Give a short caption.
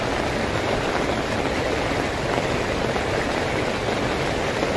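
Heavy rain falling steadily, an even wash of noise that never lets up.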